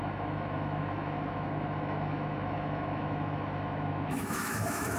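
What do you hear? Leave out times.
Front-loading washing machine draining a foam-filled drum.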